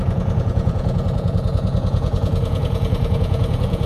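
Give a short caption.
Wooden river boat's engine running steadily with a fast, even beat.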